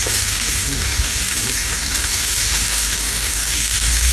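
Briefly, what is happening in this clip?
Yakiniku meat frying in a pan over a tabletop burner: a steady sizzle, with a steady low rumble underneath.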